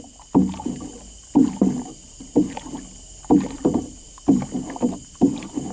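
A wooden stick stirring fermented waste decomposer liquid in a 200-litre plastic drum, with a slosh and splash about once a second. The culture has fermented for seven days and is ready.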